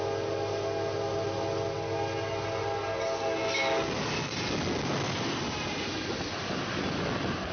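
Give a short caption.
CSX GE C40-8W diesel locomotive sounding its air horn in long blasts.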